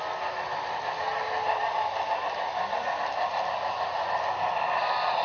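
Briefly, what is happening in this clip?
HO-scale model trains running on the track: a steady clatter and rattle of wheels and cars rolling past.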